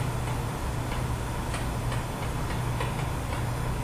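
Light, irregular clicks of a stylus pen tapping a writing surface as a word is handwritten, over a steady low hum.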